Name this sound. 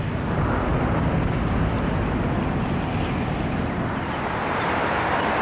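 distant engine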